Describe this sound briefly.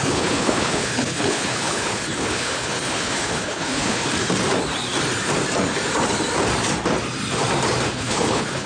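Several radio-controlled derby cars driving and ramming each other on a plywood floor: their motors, wheels rolling on the boards and plastic bodies knocking together make one constant noise, broken by many short impacts.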